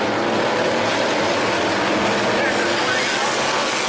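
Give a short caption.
Engines of a field of thunder stock race cars running on a dirt oval track, a steady, continuous loud sound that does not let up.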